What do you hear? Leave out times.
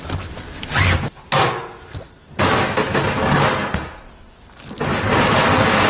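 Unpacking noise: rustling of a fabric carry bag and a cardboard box, with scattered knocks and light clicks as a canvas roll of stainless-steel grill tools is handled.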